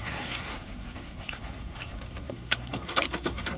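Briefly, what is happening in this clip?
A person chewing a mouthful of sushi roll with the lips closed: scattered small clicks and smacks of the mouth, irregularly spaced, over a steady low hum.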